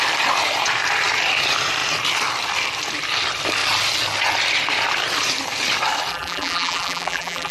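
Large pieces of raw beef being stirred and turned through a wet masala in a big metal pot with a spatula: uneven wet sloshing with scattered small clicks and scrapes.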